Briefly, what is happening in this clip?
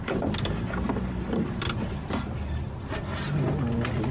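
Spanner work on the nut of a new drop link at the anti-roll bar, as it is tightened: scattered, irregular metallic clicks and knocks of the tool on the nut and link, over a low steady rumble.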